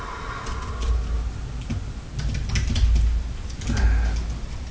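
Typing on a computer keyboard: a few irregular, scattered keystrokes.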